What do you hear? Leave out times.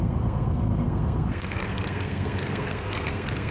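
Steady low rumble of wind buffeting the microphone.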